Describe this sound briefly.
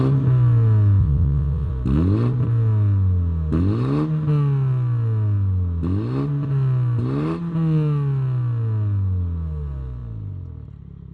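BMW X2 F39 sDrive20i's B48 2.0-litre turbocharged four-cylinder engine revved repeatedly at standstill through a catless Fi Exhaust valvetronic system.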